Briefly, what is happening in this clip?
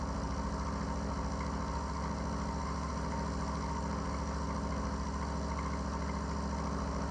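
Small milling machine running while its cutter takes a cut along a mild steel block.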